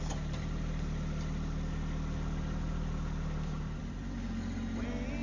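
Kubota B2601 compact tractor's three-cylinder diesel engine running steadily as the loader grapple works. Its engine note shifts about four seconds in, and a brief rising whine comes in about a second later.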